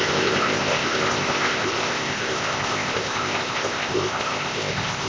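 Steady hiss of egg gravy simmering in a pan on a gas stove.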